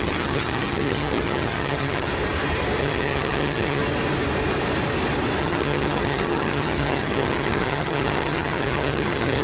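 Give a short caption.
Freight cars of a mixed freight train rolling past close by: a steady rumble of steel wheels on rail with continuous clicking from the wheels, and a faint thin high tone above it.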